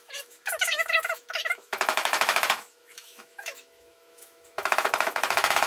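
Red mallet striking the aluminium AC compressor housing in rapid runs of taps, two runs of about a second each, starting around one and a half and four and a half seconds in.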